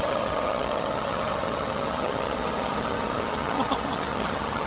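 Pickup truck doing a burnout: the engine held at steady revs over the hiss and screech of the spinning tyres.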